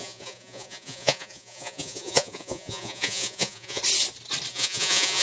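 Cardboard shipping box and its contents being handled: paper and cardboard rustling and scraping as the flap is moved and comics are pulled out. A few sharp knocks come about one and a half and two and a half seconds in.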